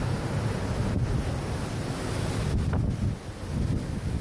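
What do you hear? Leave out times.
Hurricane-force wind gusting through palm trees with heavy rain, the gusts buffeting the microphone in surges.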